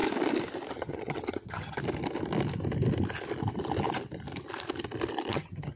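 Hand scraping and scooping dry, gritty dirt, with a plastic toy dump truck knocking on the ground: irregular scuffs and taps.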